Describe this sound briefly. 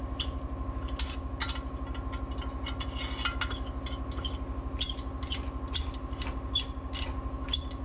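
A hand tool clicks, scrapes and knocks against the bolts and metal body of a Husqvarna 61 chainsaw as its muffler bolts are tightened.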